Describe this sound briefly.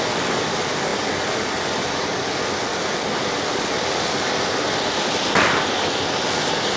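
Van der Nat ground-fountain firework starting with a sudden burst.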